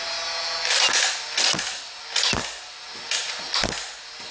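A Nerf Barricade dart blaster firing foam darts: about five sharp shots, roughly one a second, over the steady whine of its battery-powered flywheel motors.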